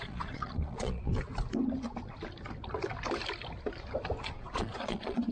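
A hooked fish thrashing and splashing at the water's surface as it is hauled up on a hand line beside the boat, a run of sharp, irregular splashes and knocks, the loudest about one and a half seconds in and again shortly before the end.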